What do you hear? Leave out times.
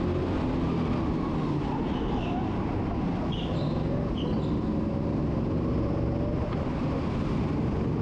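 Racing kart engine heard from on board, running continuously with its pitch rising and falling as the kart speeds up and slows through the corners. Short high chirps are heard now and then.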